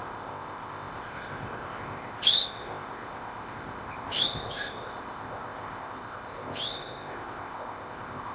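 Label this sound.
bird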